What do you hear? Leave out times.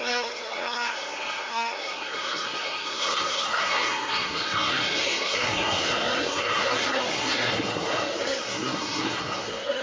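Radio-controlled model airplane in flight, its small engine and propeller droning steadily, the pitch drifting slowly up and down as it flies past.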